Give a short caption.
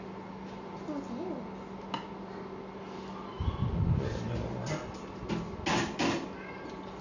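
Steady electrical hum from an induction cooktop heating a small stainless steel saucepan of beaten egg in oil.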